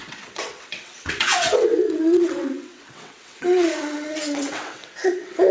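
A small child's voice: two drawn-out vocal sounds, each a second or more long and falling a little in pitch, with a few faint clicks before them.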